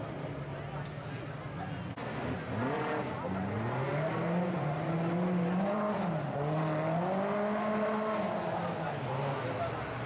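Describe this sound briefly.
A classic rally car's engine revving hard and falling back again and again as it is driven around a dirt course.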